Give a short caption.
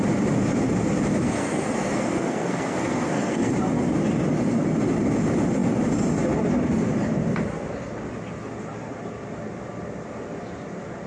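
Seoul Subway Line 2 train running through a tunnel, heard from inside the car.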